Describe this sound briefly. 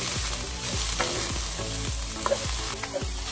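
Vegetables sizzling in hot oil in a hand-hammered wok as they are stir-fried, with a few light knocks and scrapes of the spatula against the wok.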